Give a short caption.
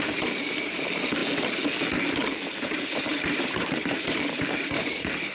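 Mountain bike rattling and clattering as it rolls over rough sandstone slickrock: many irregular sharp knocks and clacks over a steady rush of noise.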